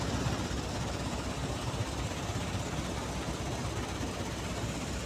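Hydrocyclone sand-washing plant running: a steady, loud mechanical drone with a constant low hum, from the dewatering screen's vibration motors shaking the wet sand deck.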